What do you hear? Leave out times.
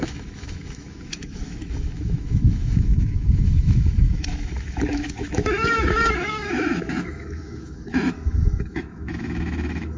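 Mountain bike rolling down a rough dirt trail: tyre and wind rumble with constant clicks and knocks from the frame and chain over bumps.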